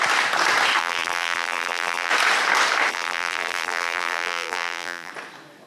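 Small audience applauding, the clapping tapering off and ending about five and a half seconds in.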